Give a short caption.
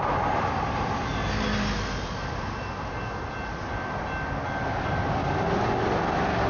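Light rail train at a grade crossing.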